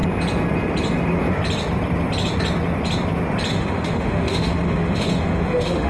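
Outdoor street ambience: a steady low background noise with short, high ticks or chirps repeating irregularly, about two a second.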